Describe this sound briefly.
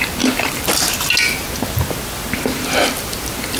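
Close-miked slurping and chewing of instant ramen noodles.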